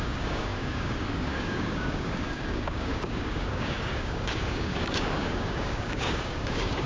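Wind buffeting the microphone of a camera on a sailing windsurf board, over the rush of water along the hull. Scattered small sharp ticks run through the steady noise.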